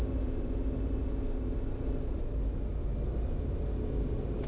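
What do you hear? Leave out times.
A vehicle's engine running while driving along a road, its pitch drifting slowly up and down with speed, over a constant low rumble of wind and road noise.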